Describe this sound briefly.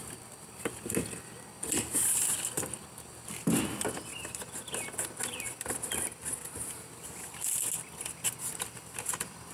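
Scattered clicks and taps of parts and a fuel cap being handled.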